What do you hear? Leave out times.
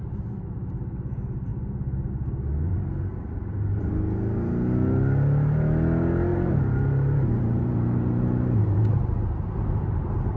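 Porsche 718 Cayman's 2.0-litre turbocharged flat-four heard from inside the cabin.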